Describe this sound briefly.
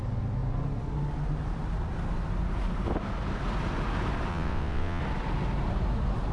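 Audi's engine and road noise heard from inside the cabin while driving at about 90 km/h in fourth gear.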